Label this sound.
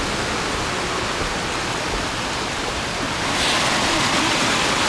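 stream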